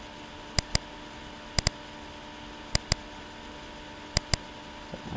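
Computer mouse clicking: sharp double clicks, five pairs about a second apart, over a steady electrical hum and faint hiss.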